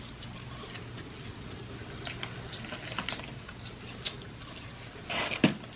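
Close-miked chewing of fried fast food: scattered soft crunches and wet mouth clicks, with a sharper smack near the end.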